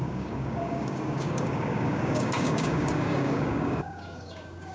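Common myna's wings flapping as it leaves the nest, a rushing noise that grows louder, with one sharp click about two seconds in, then cuts off abruptly near the end.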